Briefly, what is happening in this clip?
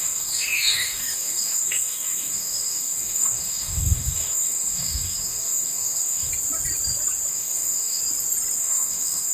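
Steady high-pitched drone of insects in the riverside vegetation, with a few short bird chirps and a couple of sharp clicks.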